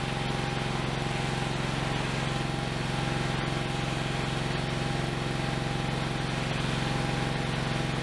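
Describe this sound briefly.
Shop-built forklift's motor running steadily with a constant low hum while it handles a rack of steel sheet near its 1,000 lb design limit.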